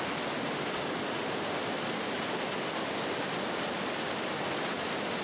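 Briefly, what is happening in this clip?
Floodwater rushing across a road: a steady, loud rush of fast-flowing water.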